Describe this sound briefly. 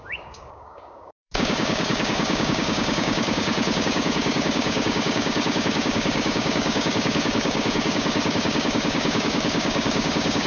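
Automatic rifle fire.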